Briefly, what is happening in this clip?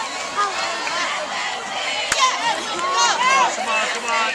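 Crowd of spectators at a football game, many voices talking and shouting over one another.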